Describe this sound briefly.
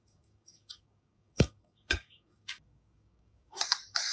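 Hands working sticky slime: wet crackles and sharp clicks, in two busy runs with scattered single clicks between them.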